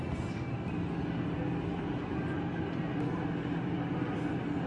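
Metal shopping cart rattling on its wheels as it is pushed over a store floor, heard up close from the cart itself: a steady, loud clattering rumble with a few light clicks.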